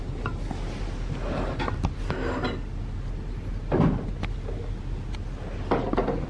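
Scattered small clinks and knocks of a glass and other objects being handled on a wooden table, the loudest about four seconds in and again near six seconds.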